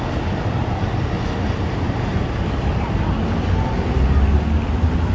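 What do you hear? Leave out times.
City street traffic: vehicle engines and tyres running by.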